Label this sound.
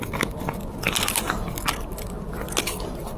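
dog chewing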